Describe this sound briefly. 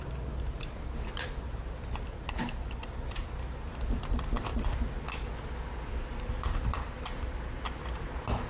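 Small, irregular clicks and ticks of a screwdriver working a terminal screw on a plastic electrical plug, tightening a wire under the screw.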